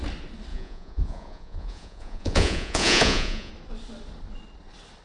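Aikido partner thrown with a jo and taking a breakfall on tatami mats: several thuds, with the loudest thud and a brushing slide across the mat about two and a half seconds in.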